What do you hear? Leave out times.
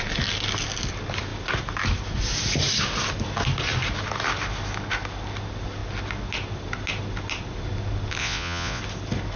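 Paper and plastic packaging of a rolled diamond-painting canvas crinkling and tearing as it is unwrapped.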